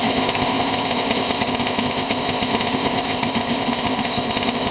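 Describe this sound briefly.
International Cub Cadet 80 garden tractor's single-cylinder engine running steadily as the tractor drives along a dirt trail.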